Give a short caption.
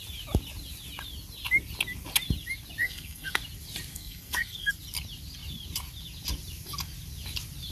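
Chickens clucking faintly, with many short high chirps throughout.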